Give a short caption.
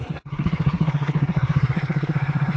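Motorcycle engine running steadily while riding, its exhaust pulsing evenly.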